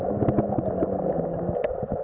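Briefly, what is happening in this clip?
Underwater lake ambience heard through a submerged camera.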